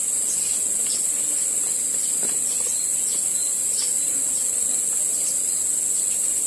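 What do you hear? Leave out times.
Steady, high-pitched drone of forest insects, unbroken throughout, with a few faint scattered clicks.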